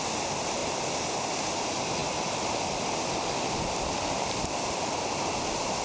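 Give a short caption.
A swollen creek running high and fast over rapids.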